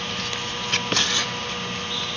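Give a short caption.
Wooden stir stick scraping and smearing two-part Super Fil filler against cardboard as it is mixed. Short scrapes come in uneven runs with pauses between.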